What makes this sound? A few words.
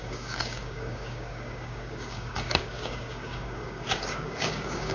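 trading cards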